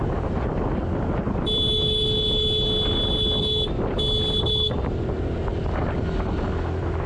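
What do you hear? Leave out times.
TVS Jupiter 125 scooter's single-cylinder engine running steadily on the move, with wind and road noise.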